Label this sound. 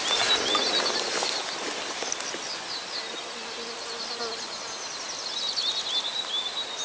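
chirping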